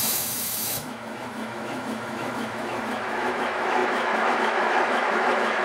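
High-pressure air compressor's automatic moisture drain purging: a sudden hiss of escaping air lasting about a second. Then the compressor runs on, much fainter and steady, during the fill.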